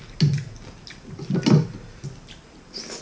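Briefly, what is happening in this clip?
Eating sounds: a man chewing and sucking on chicken feet from a bowl of noodle soup.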